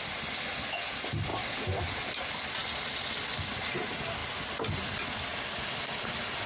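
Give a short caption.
Chicken curry sizzling steadily in a black iron wok, with a few sharp clicks scattered through it.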